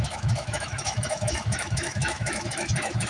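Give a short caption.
An engine idling close by, a low, uneven throb running steadily underneath a noisy outdoor haze.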